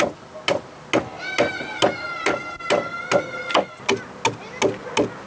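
A hatchet chopping the end of a wooden stake to a point, about two to three strikes a second, each a sharp woody chop. A held high tone sounds behind the chops for about two seconds in the middle.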